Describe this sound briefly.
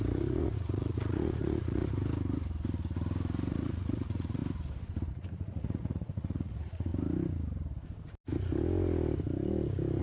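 Motorcycle engine running steadily, its pitch rising and falling a couple of times as it revs.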